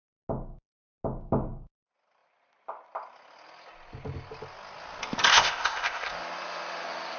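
Three knocks on a door, the last two close together, then a couple of clicks. After that a noisy sound swells up, with a burst of sharp clatters about five and a half seconds in, the loudest moment.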